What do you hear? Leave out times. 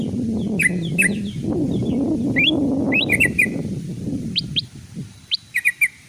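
A bird-lure recording of bulbuls calling: yellow-vented bulbul (trucukan) mixed with kutilang emas. It is made up of short, sharp chirps given singly and in quick runs.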